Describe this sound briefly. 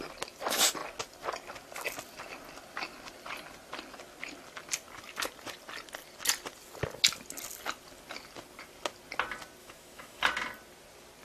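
Close-miked eating of large Korean dumplings from dumpling soup: wet chewing and biting.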